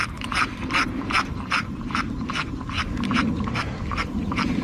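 1950s Luxor spinning reel being cranked on a steady retrieve, clicking evenly about two to three times a second over a low rumble.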